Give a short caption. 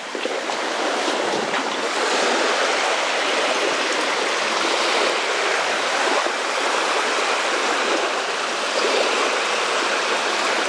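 Small waves washing over a shallow sandy shore, a steady rush and slosh of water.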